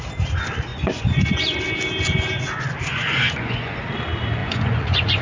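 Crows cawing a few times, with two sharp knocks about a second in from gloved hands working food in a steel bowl.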